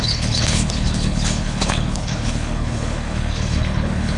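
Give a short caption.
A steady low engine hum.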